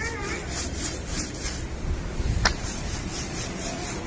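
Paint roller on a long pole rolling wet floor paint over terrace tiles: a rhythmic rubbing swish with each pass of the roller, with a sharp click at the start and another about two and a half seconds in.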